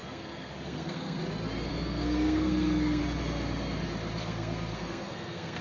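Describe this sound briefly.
LiAZ-5292 city bus running, heard from inside the passenger cabin as it drives.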